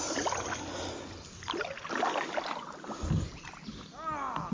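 Kayak being paddled and moved on the water: paddle and water sloshing against the hull, with a low knock on the hull a little past three seconds in.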